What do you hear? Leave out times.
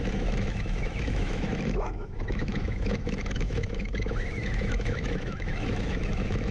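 Traxxas Stampede RC monster truck driving fast over loose gravel, heard from a camera mounted on the truck. It is a loud, steady rush of tyres crunching and throwing stones, mixed with drivetrain noise.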